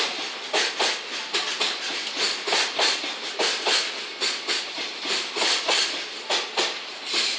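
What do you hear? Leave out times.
JR Freight EF210 electric locomotive and its Koki container wagons running past.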